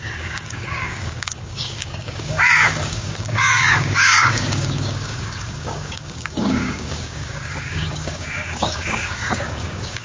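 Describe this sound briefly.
A flock of house crows cawing while they feed.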